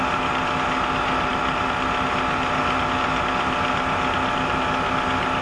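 Milling machine running steadily with a constant motor and spindle hum, its end mill spinning just above brass round stock as the work is raised to touch off the cutter.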